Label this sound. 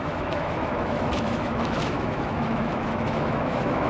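train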